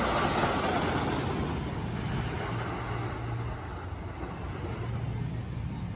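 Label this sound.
roller coaster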